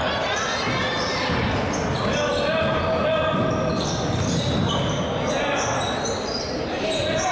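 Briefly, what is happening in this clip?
A basketball being dribbled on a hardwood gym floor during live play, under steady shouting and talk from players, coaches and spectators, echoing in the gymnasium.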